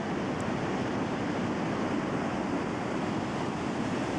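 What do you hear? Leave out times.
A waterfall and the rapids below it: a heavy, steady rush of falling water.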